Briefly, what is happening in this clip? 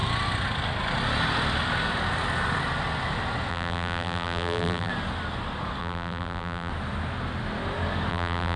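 Road traffic: cars and motorcycles running past in a steady rumble.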